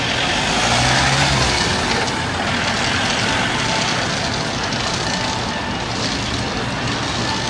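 A motor vehicle drives by close, its engine and tyre noise swelling to its loudest about a second in, then easing back into steady city street noise.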